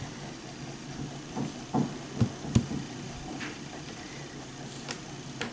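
Handling noise: a few soft knocks between about one and a half and two and a half seconds in, over a faint steady low hum.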